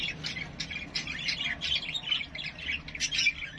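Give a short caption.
Young lovebird chick giving a fast, unbroken stream of short, harsh begging squawks while being hand-fed from a syringe.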